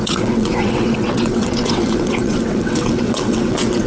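Close-miked chewing: irregular wet clicks and smacks of a mouth working food, over a faint steady low hum.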